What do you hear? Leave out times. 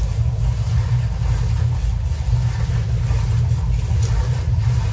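Electroacoustic sound collage played back: a loud, steady low rumbling drone with faint irregular crackles and clicks above it, layered from processed recordings of a historic laundry mangle turning with plastic bottles squeezed between its rollers.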